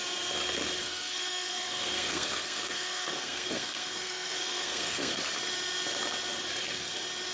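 Electric hand mixer running steadily with a motor whine, its beaters whisking eggs with sugar and vanilla essence in a bowl until they foam for a sponge cake batter.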